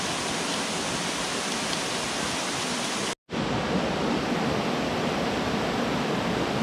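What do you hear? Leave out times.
Steady rush of flowing river water, an even noise with no rhythm.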